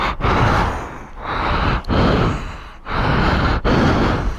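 A person breathing hard and fast close to the microphone, about one noisy breath a second.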